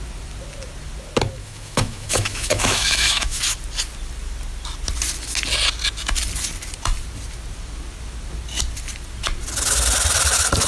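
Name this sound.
sandpaper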